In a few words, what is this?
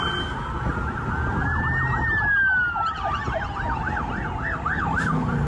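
police siren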